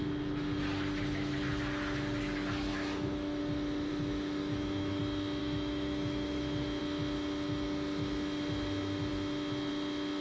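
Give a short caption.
Electric pressure washer running with a steady motor-and-pump hum.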